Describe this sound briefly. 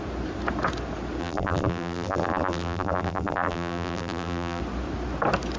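Pages of a large photo book being handled and turned by hand.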